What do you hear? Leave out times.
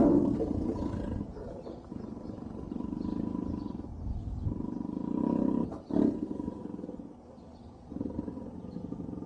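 Tiger roaring in a series of calls with short pauses between them.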